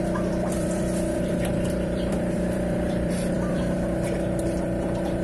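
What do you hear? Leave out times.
Steady electric hum of an aquarium pump running, with a few faint clicks over it.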